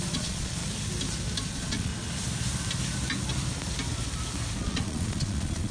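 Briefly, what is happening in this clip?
Egg and masala sizzling on a large flat griddle (tawa), with a steel spatula scraping and clicking against the hot surface.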